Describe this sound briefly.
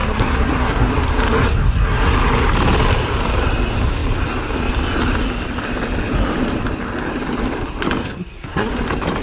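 Mountain bike descending a rough downhill trail: steady wind rush on the camera microphone with tyre and bike rattle, dipping briefly a few times.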